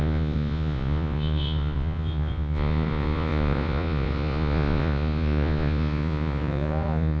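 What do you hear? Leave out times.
Royal Enfield Classic 350's single-cylinder engine running under way with a steady, evenly pulsed thump, heard from the rider's seat amid road traffic.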